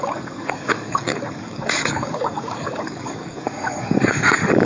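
Water sloshing and lapping around a canoe on a lake, with scattered sharp knocks. About four seconds in it gets louder, with a burst of splashy noise and several sharp knocks.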